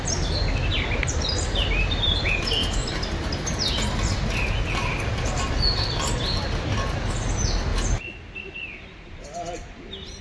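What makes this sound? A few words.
birds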